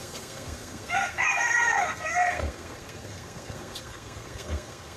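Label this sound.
rooster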